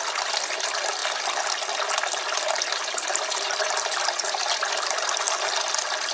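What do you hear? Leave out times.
Water from a wooden barrel garden fountain's spout pouring in a steady stream into the pool in the barrel below, a continuous even splashing.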